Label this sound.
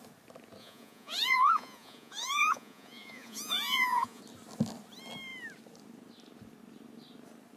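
kitten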